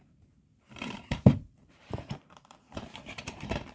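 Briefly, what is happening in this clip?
Handling noise from a plastic DVD case: irregular rustling, scraping and sharp clicks as it is held, turned over and moved about on carpet.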